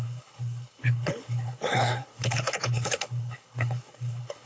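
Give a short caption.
Typing on a computer keyboard: short bursts of keystrokes with pauses between them.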